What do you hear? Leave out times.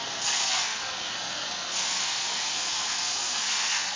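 Car wash equipment running with a steady hiss, broken by three louder bursts of hissing spray from a nozzle.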